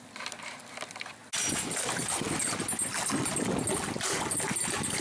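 Water splashing at the shore with wind on the microphone: a loud, rough, crackling rush that comes in suddenly about one and a half seconds in, after a quiet stretch with a few faint clicks.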